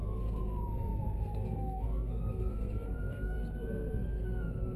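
Emergency vehicle siren in a slow wail: the pitch falls, then about two seconds in sweeps back up, rises steadily and starts to fall again near the end. Under it runs the steady low rumble of the moving vehicle's engine and road noise.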